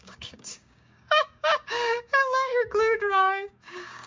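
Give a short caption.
A few light clicks and rustles of small plastic and paper pieces being handled.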